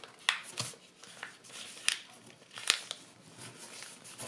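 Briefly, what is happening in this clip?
Kraft paper being folded by hand: irregular crinkling rustles and rubbing as fingers press and smooth the creases flat.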